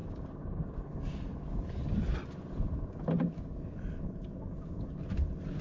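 A steady low drone, with one sharp knock about three seconds in.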